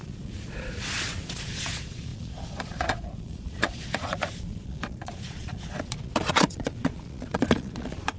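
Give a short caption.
Packaging being handled: crinkling and tearing.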